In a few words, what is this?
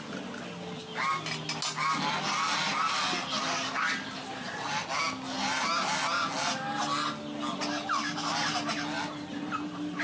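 poultry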